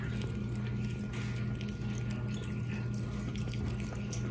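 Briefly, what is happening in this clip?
Kitten chewing and licking soft ground meat from a bowl: faint, irregular wet clicks and smacks over a steady low hum.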